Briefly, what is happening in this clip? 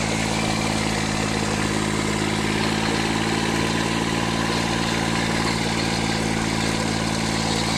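The three-cylinder diesel engine of a John Deere 670 compact tractor running steadily under load, puffing black smoke from its upright exhaust as it drives a rotary tiller.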